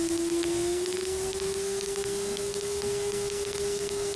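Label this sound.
intercom whine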